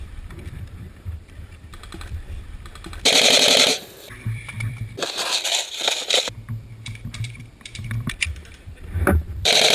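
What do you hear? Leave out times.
TGC/BOYi Custom SC-L SQD airsoft replica rifle firing several short full-auto bursts of rapid, evenly spaced shots, with some single shots in between.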